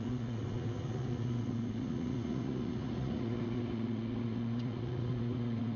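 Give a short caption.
Single-engine light airplane's piston engine and propeller heard from inside the cabin in flight: a steady, loud, deep drone with even overtones.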